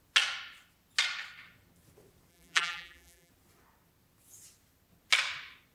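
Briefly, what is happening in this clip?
Four sharp clacks of a wooden bokken striking a wooden jo staff, each trailing a short echo off the hall. The first two come close together, the last two more widely spaced.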